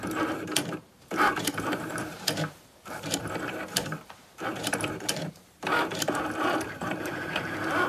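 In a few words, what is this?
cutting machine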